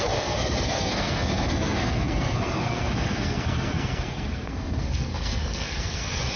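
A police pickup driving through a flooded ford, its tyres throwing up splashing water, with the engine running under a steady rushing noise.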